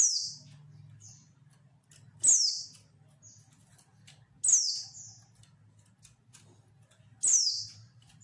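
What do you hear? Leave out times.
Female white-eye (pleci) calling.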